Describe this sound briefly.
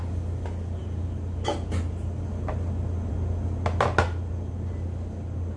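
Metal tongs clinking and scraping against a stainless steel tray as meat is portioned, in scattered sharp clinks. A steady low kitchen hum runs underneath.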